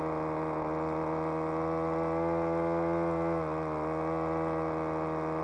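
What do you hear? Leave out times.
Model aircraft engine in an RC Hurricane, run up on the ground.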